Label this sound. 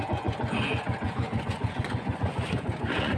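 boat engine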